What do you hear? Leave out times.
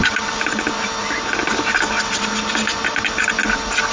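Charcoal pencil scratching across drawing paper in quick, irregular sketching strokes, with a faint steady hum underneath.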